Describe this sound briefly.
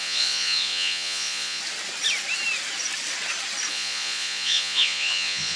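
Steady rain hiss with birds calling over it.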